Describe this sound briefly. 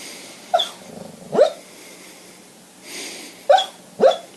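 A border collie barking in her sleep during a nightmare: about a dozen short, sharp yips, several in quick pairs, with soft breathy huffs between them.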